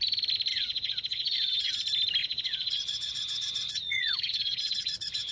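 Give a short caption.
Bird-lure recording of prinias (prenjak) chattering noisily together with common iora (cipoh) calls.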